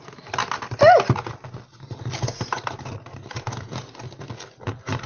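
A small cardboard toy box being torn open by hand: irregular crackling, scraping and tearing of the carton and its tape. About half a second in there is a brief voice-like sound that rises and falls in pitch, the loudest moment.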